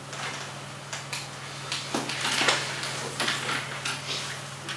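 Classroom of students working quietly at their desks: scattered, irregular light clicks and rustles, thickest in the middle, over a steady low hum.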